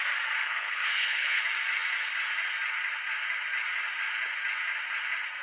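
HO scale Renault VH railcar model running, its DCC sound decoder playing the railcar's diesel engine sound through the model's small onboard speaker. A brighter hiss joins about half a second in and fades out about two and a half seconds in.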